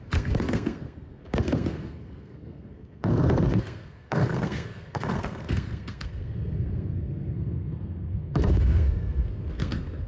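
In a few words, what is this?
fireworks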